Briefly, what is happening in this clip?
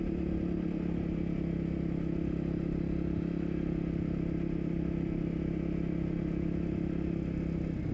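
Dirt bike engine running steadily under way.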